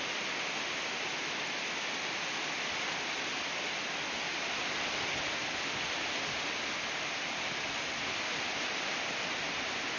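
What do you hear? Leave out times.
Heavy storm rain pouring down: a steady, dense hiss of rain on leaves and splashing into standing water on paving.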